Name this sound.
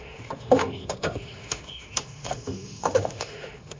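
engine cover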